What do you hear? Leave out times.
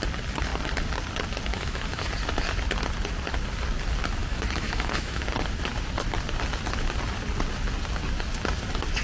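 Rain falling steadily, with drops tapping on a clear plastic umbrella overhead: many sharp, irregular taps over a constant hiss.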